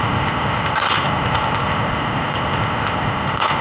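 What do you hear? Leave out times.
Blue Bay Shepherd dog crunching the bones of a raw rabbit rib cage: about ten sharp cracks at irregular intervals, most of them in the first two-thirds, over a steady low background rumble.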